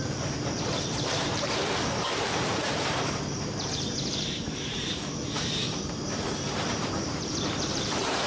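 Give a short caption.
Outdoor ambience: a steady high insect drone with a few rustles and knocks scattered through.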